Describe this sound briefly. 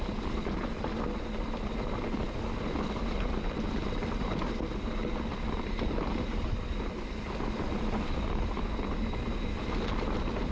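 YT Capra mountain bike riding down a rough, rocky dirt singletrack: continuous rumble of tyres on loose rock and the bike rattling, with wind rushing over the microphone.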